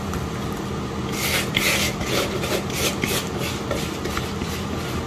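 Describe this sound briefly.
Spatula scraping an oil and spice mix out of a plastic mixing bowl.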